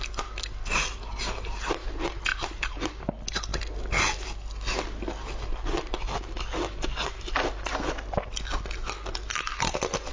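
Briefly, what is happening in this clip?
A slab of frozen flavoured ice being bitten and chewed close to the microphone: dense crunching and crackling throughout, with louder bites at irregular moments.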